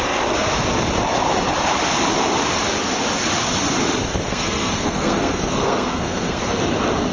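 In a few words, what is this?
jet aircraft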